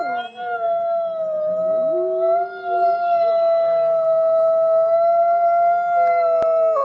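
Wolves howling in chorus: one long howl held steady for several seconds that drops in pitch near the end, with other howls gliding up and down beneath it. It cuts off suddenly.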